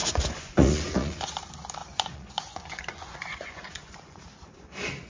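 Hands handling small parts close to the microphone: a few soft knocks and clicks, the loudest about half a second in, then scattered light ticks.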